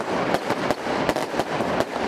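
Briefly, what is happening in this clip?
Consumer firework cakes firing a rapid, unbroken string of shots and crackling bursts.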